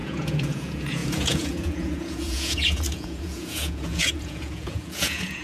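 Short, high chirps from small cage birds, about six, spread out, over a low steady hum.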